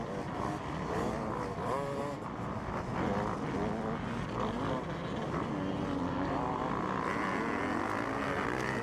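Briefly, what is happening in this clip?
Yamaha YZ125 two-stroke motocross bike racing in a pack, heard from a helmet-mounted camera: its engine revs rise and fall again and again as the rider accelerates and shifts, over the din of the other dirt bikes' engines.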